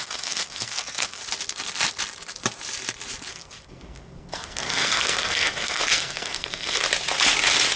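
Clear plastic packaging crinkling as a sleeve of diamond-painting drill bags is pulled open and the strips of small plastic bags are handled. At first there are scattered crackles, then a short lull a little past the middle, then denser, steady crinkling.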